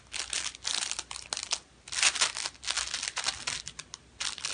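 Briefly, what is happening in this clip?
Crinkly cat play mat rustling and crinkling in irregular bursts as a cat paws, scrabbles and bites at it.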